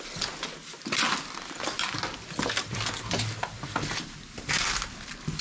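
Footsteps on a floor strewn with rubble and burnt debris: irregular crunches and scrapes of loose fragments underfoot.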